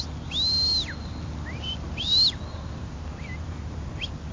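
A sheepdog handler's whistled commands to his working dog: a longer high arched whistle about half a second in, then several shorter rising and falling whistles, directing the dog as it brings the sheep in.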